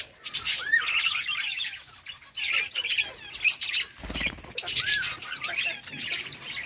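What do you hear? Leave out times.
A flock of budgerigars chirping and chattering in many short calls, with clicks and rustles as they peck at leafy greens.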